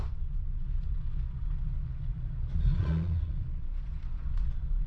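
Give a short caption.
Volkswagen Jetta wagon's VR6 engine running as the car is reversed into a garage, a steady low idle broken by several short throttle blips whose pitch rises and falls.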